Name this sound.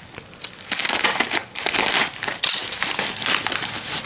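plastic bag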